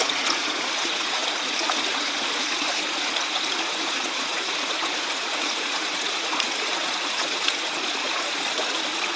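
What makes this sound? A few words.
stream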